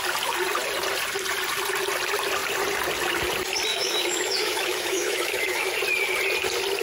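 Shallow woodland stream trickling steadily over stones, with a few faint high chirps near the middle.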